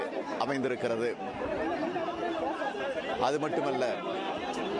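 Speech: a man speaking Tamil, with chatter from the surrounding crowd.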